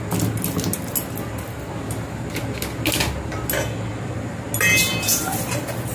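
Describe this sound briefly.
Stainless steel kitchenware knocking and clinking: scattered light taps and clicks.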